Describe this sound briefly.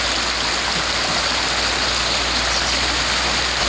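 Fast-flowing creek rushing over rocks and through riffles: a steady, unbroken rush of water.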